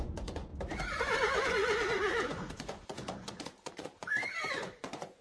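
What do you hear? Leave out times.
Horse whinnying.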